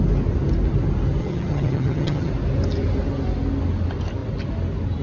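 A steady low background rumble, with a few faint light clicks of a metal spoon against grilled oyster shells.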